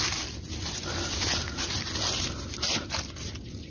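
Dry leaves, grass and twigs rustling and crackling as they are brushed and handled, in irregular short bursts.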